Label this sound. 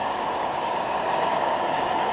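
reversing alarm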